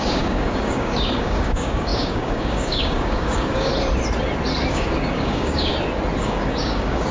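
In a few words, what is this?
bird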